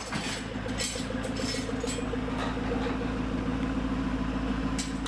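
David Brown Speedback GT's supercharged 5.0-litre V8 idling steadily, with a few light clicks.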